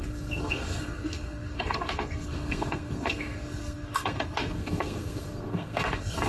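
Light, irregular clicks and taps as newly hatched Coturnix quail chicks move among the eggs and shells inside an egg incubator, over the incubator's steady faint hum.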